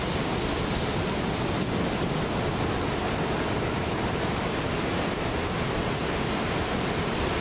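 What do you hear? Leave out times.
Ocean surf breaking and washing up onto a sandy beach: a steady rush of noise.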